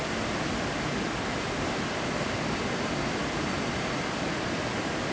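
Taipei Metro C381 train heard from inside the passenger car while running between stations: a steady, even running noise of wheels and motors.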